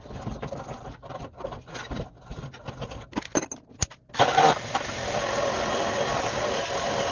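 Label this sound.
power tool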